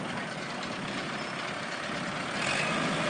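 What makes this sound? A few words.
tractor engine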